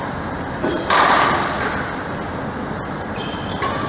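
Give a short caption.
Badminton rackets striking a shuttlecock in a rally.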